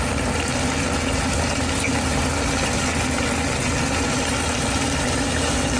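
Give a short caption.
A lidded pot of napa cabbage and chicken broth simmering on the stove: a steady bubbling hiss with a low hum underneath, and a faint knock or two.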